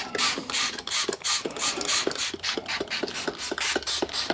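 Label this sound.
rubbing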